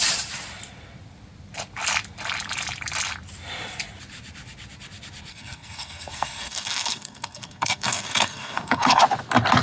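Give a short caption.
Handling noises of an LED PARcan fixture being moved and turned on a workbench.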